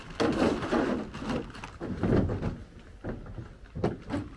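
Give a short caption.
Plastic tarp rustling and crinkling in irregular bursts as it is handled and pulled over the bed of a pickup truck.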